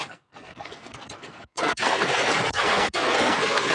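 Handling noise on a phone or tablet microphone as the device is moved: rubbing and scraping with a few clicks, patchy and cutting in and out at first, then a loud, steady rush from about halfway in until it cuts off at the end.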